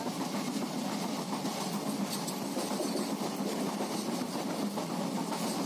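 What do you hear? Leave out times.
Passenger train running steadily over a river bridge, heard from inside a coach at an open window: a loud, even rumble of wheels on the rails with light rattling throughout.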